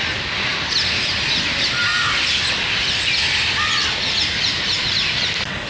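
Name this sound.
bird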